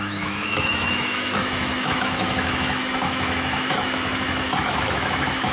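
Electric hand mixer switched on. Its motor spins up quickly to a steady whine as the twin beaters whisk cream in a glass bowl, with scattered clicks as they touch the glass. The motor slows down at the very end.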